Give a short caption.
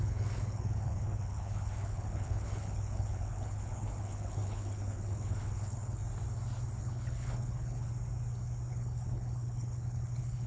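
Crickets chirping steadily in a summer garden, over a low steady hum.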